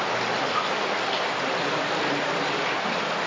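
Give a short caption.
Water of the underground Tridaine spring flowing steadily over rocks as a small stream.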